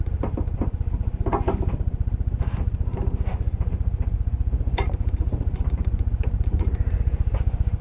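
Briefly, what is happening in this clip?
Scattered metal clicks and a brief creak as steel C-clamps are worked down on the clutch piston return spring of a Ford C4 automatic transmission. Underneath runs a steady low, fast-pulsing rumble.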